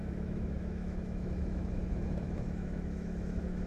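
Motorcycle engine running at a steady, even speed while riding, with road and wind noise on a helmet-mounted camera.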